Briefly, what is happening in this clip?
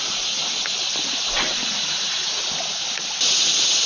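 Summer insect chorus in riverside woods.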